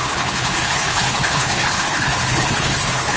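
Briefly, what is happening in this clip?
Union Pacific 844's steam chime whistle blowing a long chord of several notes.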